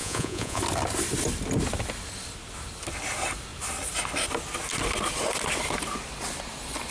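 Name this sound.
handling noise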